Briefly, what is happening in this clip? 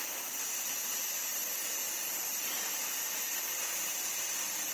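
CNC oxy-fuel cutting torch burning through 10 mm St3 mild steel plate: a steady, loud hiss of the cutting-oxygen jet and flame.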